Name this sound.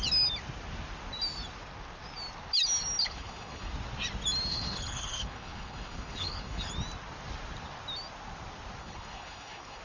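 bird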